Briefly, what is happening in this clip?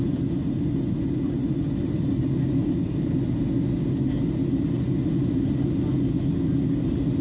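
Steady cabin noise inside a WestJet Boeing 737 in flight: the jet engines and rushing air heard through the fuselage as a dense, even low drone.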